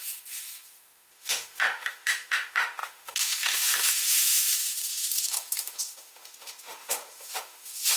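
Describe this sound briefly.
A series of kitchen food-prep sounds.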